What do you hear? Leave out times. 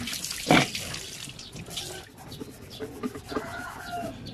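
Cookware washed by hand.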